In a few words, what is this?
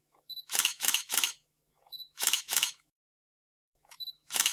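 camera shutter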